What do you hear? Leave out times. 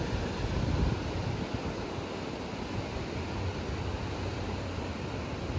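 Ocean surf washing against rocks, a steady rushing.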